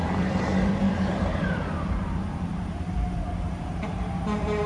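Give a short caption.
Pickup truck engine running at high, fairly steady revs while the truck spins donuts through floodwater.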